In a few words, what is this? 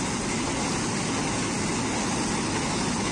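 freight train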